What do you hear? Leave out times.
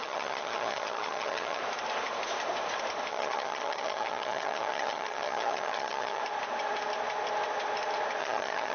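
Cab noise of an FS E.656 electric locomotive running at speed along the line: a steady rumble and rattle from the cab and track.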